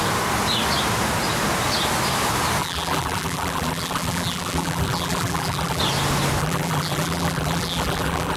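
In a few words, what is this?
animal chirps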